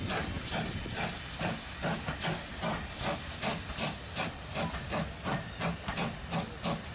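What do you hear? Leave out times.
Two steam locomotives double-heading a train, one of them GWR King class 4-6-0 No. 6023 King Edward II, working away under steam.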